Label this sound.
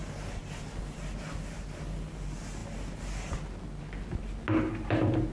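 whiteboard eraser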